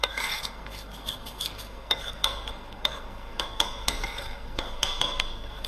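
Metal spoon stirring a sticky sauce glaze in a ceramic bowl, with irregular clinks and scrapes of the spoon against the bowl.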